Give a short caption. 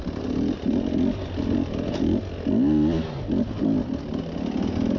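Off-road dirt bike engine revving hard in repeated throttle bursts, its pitch rising and falling again and again, as on a technical hard enduro section.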